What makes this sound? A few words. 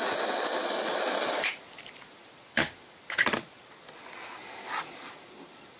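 gas torch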